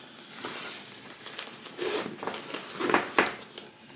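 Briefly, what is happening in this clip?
Zippers and nylon fabric of an Osprey Sojourn Shuttle 100L rolling duffel being handled as its compression panel is opened: irregular rasping zip pulls and fabric rubbing.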